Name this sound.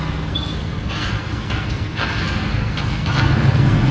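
vehicle engine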